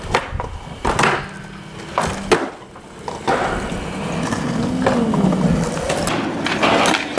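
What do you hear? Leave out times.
Skateboards rolling on concrete, with repeated sharp clacks of boards popping and landing tricks.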